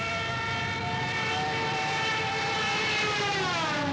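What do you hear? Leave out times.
Junkers Ju-87 Stuka dive bombers: a low engine rumble under a whining tone.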